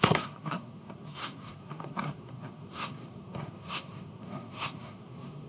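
Kitchen knife slicing and dicing an onion on a plastic cutting board: a crisp cut and tap of the blade on the board about once a second.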